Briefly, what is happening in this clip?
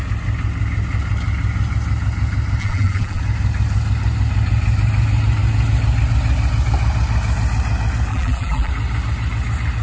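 The 6.2-litre V8 diesel engine of a 1990 Chevrolet K1500 pickup running: a steady low rumble of fast, even firing pulses.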